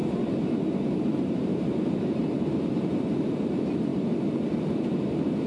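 Steady cabin noise of a jet airliner in flight: engine and airflow sound, deep and even, holding at one level throughout.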